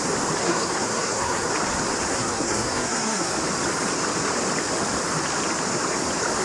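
Steady rush of river water, even and unbroken, with a constant high hiss over it.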